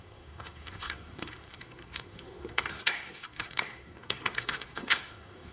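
Irregular light clicks and rustles of fingers working a wire-harness plug into its socket on a laser printer's circuit board, among the printer's plastic frame and cables.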